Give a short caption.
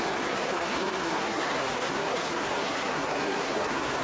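Fast-flowing mountain river rushing steadily.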